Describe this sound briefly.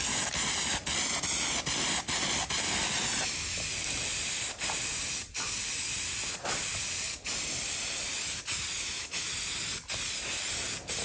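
Aerosol cans of automotive primer spraying.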